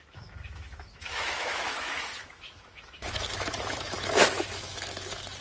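Water running from a hose into a plastic basin. It comes in two stretches, briefly about a second in and again from about three seconds in, with one sharp louder splash about a second after the second stretch starts.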